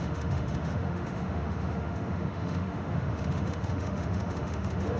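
New Jersey Transit commuter train running, heard from inside the passenger car: a steady low rumble with two spells of fast, light rattling, one near the start and one from about three and a half seconds in.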